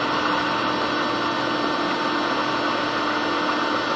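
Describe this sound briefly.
Subaru Forester XT's turbocharged boxer engine running as the car wades slowly through a flooded track, with water sloshing around the wheels.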